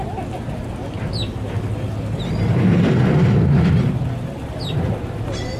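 Two short high falling bird chirps, about one and a half seconds in and again near five seconds, over a steady low murmur of outdoor background noise that swells in the middle.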